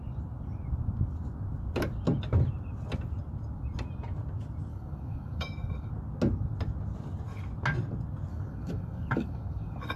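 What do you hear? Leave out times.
Scattered metal clicks and knocks as a new CV axle's splined shaft is worked into the wheel hub and steering knuckle.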